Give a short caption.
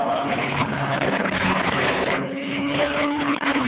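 Open-wheel single-seater race car engines running hard on a circuit, their pitch climbing through the revs and dropping back at each gear change, over and over.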